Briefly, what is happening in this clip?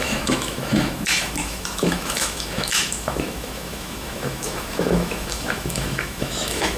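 Close-up eating of wheat fufu with slimy ogbono soup: irregular wet mouth smacks and clicks with chewing in between.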